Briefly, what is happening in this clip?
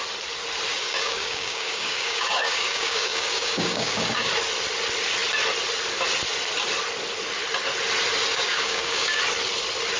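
Hot oil sizzling in a wok while a metal spatula stirs, scraping and clicking against the pan.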